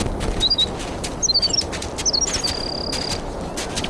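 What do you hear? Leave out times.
A small bird calling: scattered short chirps, a brief held whistle, a fast trill of about ten notes.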